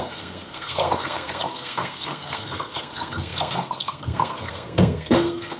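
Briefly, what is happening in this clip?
Kitchen tap running a steady stream of water onto boiled noodles in a stainless mesh strainer, rinsing them to chill them.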